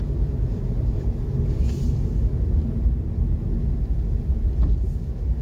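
Steady low rumble of a car driving on a city street, engine and tyre noise heard from inside the cabin.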